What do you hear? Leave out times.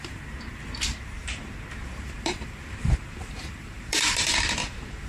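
Clear plastic suction cups and hose connectors being handled: scattered light clicks and knocks.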